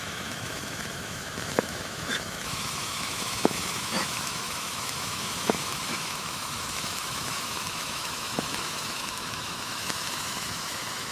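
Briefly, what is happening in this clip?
Steady sizzling hiss under sharp knocks as a cleaver-style chef's knife slices seared beef against a wooden board.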